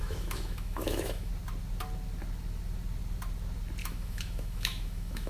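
A person sipping tea from a small cup: a short slurp a little under a second in, another brief sip or breath near the end, and a few faint clicks, over a steady low hum.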